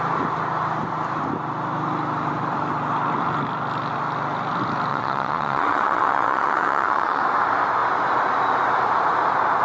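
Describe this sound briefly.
Jet airliner engines running as narrow-body jets pass, a steady loud rushing noise.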